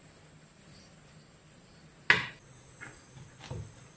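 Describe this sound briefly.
A metal spoon clicking a few times against the bowl and pastry as filling is scooped into a samosa dough cone.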